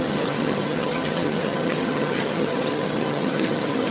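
Hot, stretched suluguni cheese curd being squeezed and folded by gloved hands to press the liquid out of its pockets, giving faint wet squelches every second or so over a steady hum and hiss.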